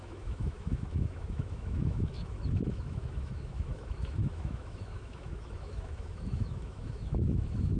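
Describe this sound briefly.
Wind buffeting the microphone in uneven gusts, a low rumble that rises and falls throughout.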